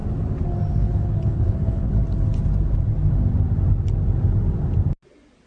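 Steady low road and engine rumble inside a moving car's cabin, cutting off suddenly about four and a half seconds in.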